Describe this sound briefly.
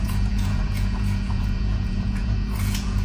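Baby monkey chewing raw carrot: scattered crisp crunches and clicks at an irregular pace over a steady low hum.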